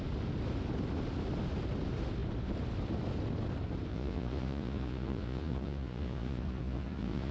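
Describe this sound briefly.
Steady road and wind noise of a car driving on rain-wet streets: an even low rumble with a hiss over it.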